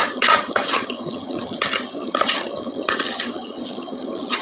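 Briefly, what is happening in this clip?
Eating sounds: a metal spoon scraping and clicking on a plastic plate, with chewing between. They come as a string of short, sharp bursts.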